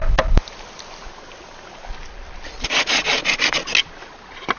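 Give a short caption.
Food being prepared on a wooden cutting board: a knife cuts through red bell peppers with a run of quick clicks on the board, with scraping and rustling handling sounds in between as seasoning is poured onto minced meat.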